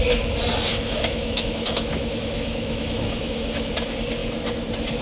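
Light, scattered clicks and rattles of hands handling wiring connectors and metal fittings around an engine's fuel rail, with a small cluster about one and a half seconds in, over a steady faint hum.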